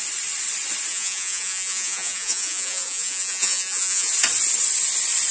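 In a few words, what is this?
frying pan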